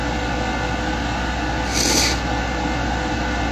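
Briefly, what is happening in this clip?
Steady low room hum with a hiss over it, like an air conditioner running.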